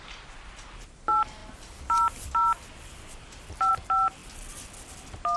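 Telephone keypad touch tones: six short two-tone beeps as an ID number is keyed into an automated phone menu. The first comes about a second in and is followed by two quick ones, then two more close together, and the last comes near the end.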